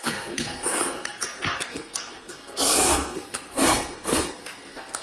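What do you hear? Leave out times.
Close-up eating sounds: noodles slurped and chewed in quick, irregular mouthfuls, with chopsticks clicking against plates.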